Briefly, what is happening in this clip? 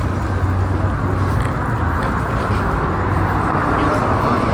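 City street ambience: a steady low traffic rumble with indistinct voices and a few light clicks.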